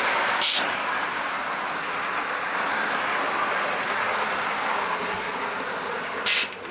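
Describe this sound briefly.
Hornby live-steam model locomotive of the Flying Scotsman running slowly on its track: a steady hiss of steam and running gear.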